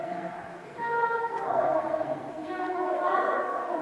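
A child's high voice in the background, drawn out in a few long held notes that shift in pitch from one to the next.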